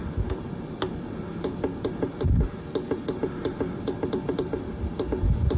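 Clicks of the temperature button on a SetPower RV45S 12-volt fridge's control panel, pressed over and over to step the set temperature down. A few spaced clicks are followed by a quick run of about four to five a second, with one low thump about two seconds in.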